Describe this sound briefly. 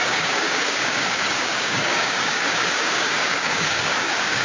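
Heavy rain pouring steadily onto paving, leaves and roofs: a dense, even hiss of falling water.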